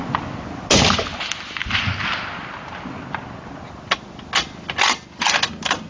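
A single shot from a suppressed .308 Marlin X7 bolt-action rifle about half a second in, with a long echoing tail. About three seconds later comes a quick run of six or so sharp clicks.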